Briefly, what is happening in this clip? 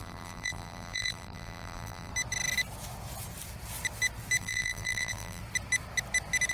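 Handheld metal-detecting pinpointer probe beeping in one high tone.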